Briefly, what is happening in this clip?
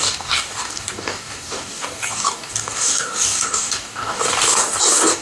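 Close-miked eating: crab and prawns in Padang sauce being bitten and chewed.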